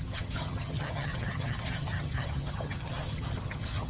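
German Shepherd puppies playing on a concrete patio: faint scuffling and claws ticking on the concrete, with two sharper clicks, one about half a second in and one near the end.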